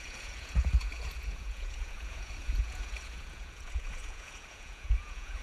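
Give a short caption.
Water sloshing and lapping around an inner tube in a waterpark splash pool, with several short low thumps.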